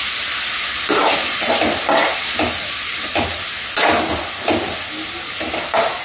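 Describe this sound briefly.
Chopped onions and ginger-garlic paste frying in oil in an aluminium kadai, sizzling steadily while a steel slotted spoon stirs and scrapes the pan.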